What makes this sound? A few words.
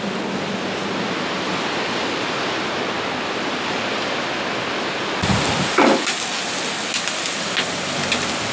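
sizzling bacon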